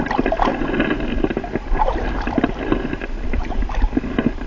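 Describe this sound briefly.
Shallow river water sloshing and splashing around a hand holding an asp by the tail as it is revived for release.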